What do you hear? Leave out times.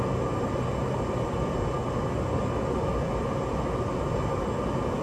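Cessna 208 Grand Caravan's PT6A turboprop engine and propeller running steadily on approach to land, heard from inside the cockpit as a constant drone with a low hum.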